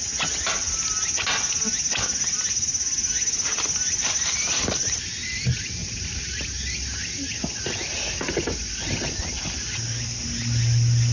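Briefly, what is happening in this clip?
Beef steaks and sausages sizzling on a hot steel griddle plate over a wood fire.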